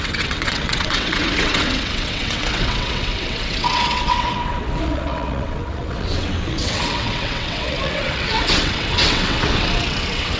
monheim, neustadt, ernst reuter platz
nachmittags am platz zwischen den wohnblöcken, schritte und baulärm
soundmap nrw:
social ambiences, topographic field recordings